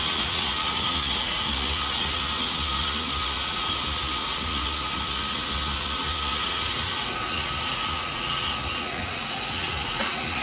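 Bowl-lift stand mixer running with liquid nitrogen pouring into its steel bowl: a steady hiss as the nitrogen boils off, over the mixer motor's steady whine and low rumble.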